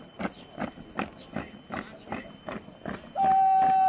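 A squad's boots striking the parade ground in step while marching, about two and a half footfalls a second. Near the end, a loud, long, held high-pitched shouted drill command.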